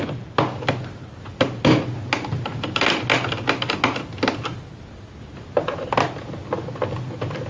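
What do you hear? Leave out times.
Small screwdriver backing screws out of the underside of a Sony Vaio laptop, with the screws picked out by hand: irregular clicks, ticks and light scraping.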